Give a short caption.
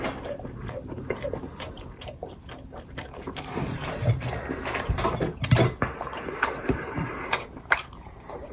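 A person biting and chewing a bacon cheeseburger and french fries.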